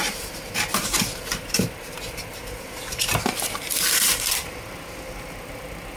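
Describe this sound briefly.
Cardboard face-mask dispenser box being torn open by hand along its perforated top.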